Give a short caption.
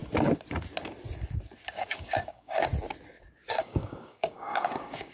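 Metal hand tool clicking and scraping at the nut on a vacuum cleaner motor's fan while it is being loosened, a run of irregular sharp clicks and knocks.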